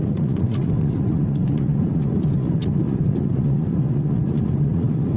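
Steady drone of an airliner cabin in flight: engine and airflow noise, low and even, with a few faint light clicks over it.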